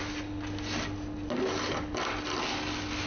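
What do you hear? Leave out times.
Electric steam iron sliding and scraping in irregular back-and-forth strokes over a wooden board strewn with chalk pastel pieces, over a steady low hum.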